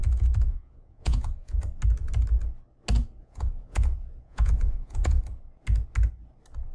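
Typing on a computer keyboard: quick runs of keystroke clicks broken by short pauses, as a line of code is entered.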